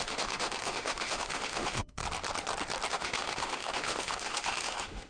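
Ice rattling hard inside a copper cocktail shaker shaken vigorously, a fast even rhythm of about seven knocks a second with a brief break about one and a half seconds in. The shaking stops about four and a half seconds in, followed by a single knock as the shaker is set down on the bar top.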